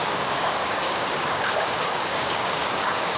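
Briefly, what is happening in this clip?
Steady rain falling, an even hiss with a few slightly louder single drops ticking close by now and then.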